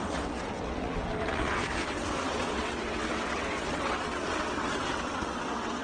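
NASCAR Cup Series stock cars' V8 engines racing past in a pack: a loud, continuous wall of engine noise, with overlapping pitches falling as each car goes by.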